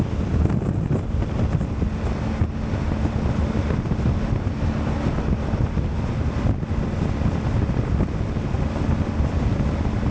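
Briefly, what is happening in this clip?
Heavy wind noise on the microphone from riding at speed, with the BMW R1250GS Adventure's boxer-twin engine running steadily underneath through its Akrapovic exhaust.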